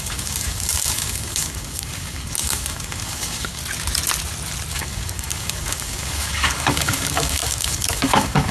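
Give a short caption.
Footsteps through dry leaves, twigs and undergrowth, with irregular crackles and snaps and rustling brush.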